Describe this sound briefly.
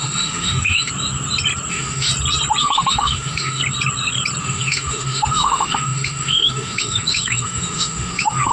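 Outdoor bird-and-insect ambience: a steady high-pitched insect drone under scattered bird chirps.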